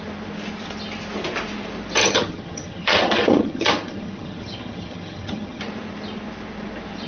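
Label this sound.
welder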